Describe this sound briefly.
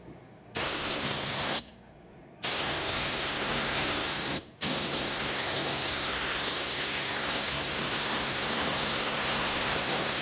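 Air-powered spray gun with a pressurised canister spraying upholstery glue.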